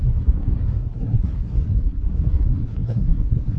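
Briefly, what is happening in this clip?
Wind buffeting the microphone in a steady, gusting rumble, over the rush of water along the hull of a small sailboat under way, with brief splashes and slaps of water against the bow.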